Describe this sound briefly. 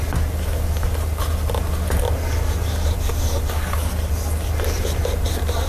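Hands handling a leather high-heeled shoe on a wooden workbench: soft rubbing and a few light taps and knocks.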